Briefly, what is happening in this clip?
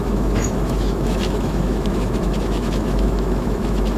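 Fluffy makeup brush buffing liquid foundation into the skin of the face, a soft scratchy brushing with a few faint strokes over a steady background hiss.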